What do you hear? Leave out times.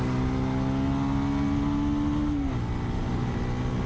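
Motorcycle with a modified exhaust running at highway speed.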